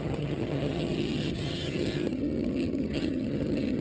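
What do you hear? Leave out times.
1989 Honda CR500's open-class two-stroke single-cylinder engine, heard on board while it is ridden hard around a motocross track. It revs up and drops back again and again through the gears and corners, with no let-up.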